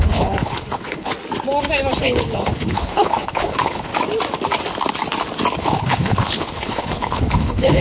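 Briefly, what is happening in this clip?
Hooves of Haflinger horses clip-clopping on a paved road in a steady run of hoofbeats, heard from on horseback.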